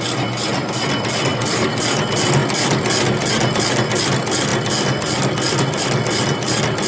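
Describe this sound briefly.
Double-twist barbed wire machine running.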